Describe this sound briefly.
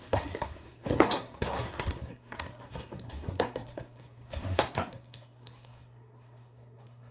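Kitten batting at and clambering over a cardboard box toy.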